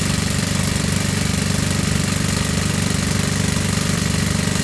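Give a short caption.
Word Rock Drills EX 120 excavator-mounted hydraulic rock drill hammering rapidly and steadily as it drills into rock, over the running excavator engine.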